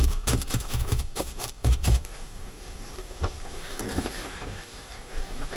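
Quick rhythmic rubbing strokes, about five a second, that stop about two seconds in, followed by a few faint knocks and handling sounds.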